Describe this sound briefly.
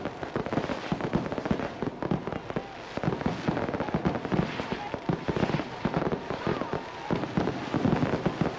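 Fireworks display: a dense, irregular run of bangs and crackling from aerial shells and fountains bursting overhead.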